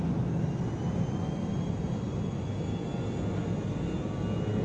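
Steady cabin hum of a McDonnell Douglas MD-83 airliner taxiing, its rear-mounted Pratt & Whitney JT8D turbofans running at low power, with a faint high whine above the low drone.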